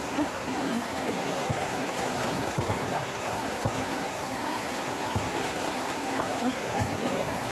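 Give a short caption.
Steady rain falling on a flooded dirt court and its puddles, with a few sharp taps.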